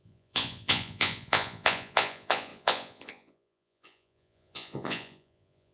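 Hammer blows on metal at the front axle of a John Deere 4720 compact tractor: about eight sharp, evenly paced strikes at roughly three a second, then two or three quicker knocks a couple of seconds later.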